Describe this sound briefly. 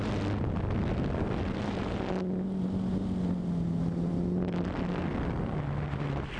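Blade 350 QX quadcopter's brushless motors and propellers buzzing steadily, picked up by the GoPro mounted on the drone itself, the pitch rising and falling as the throttle changes.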